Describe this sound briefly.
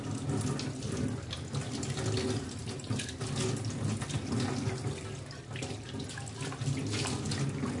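Kitchen tap running onto an aluminium pot being rinsed in a sink, the water splashing off the metal as the pot is turned by hand, with scattered light clicks and knocks of the pot being handled.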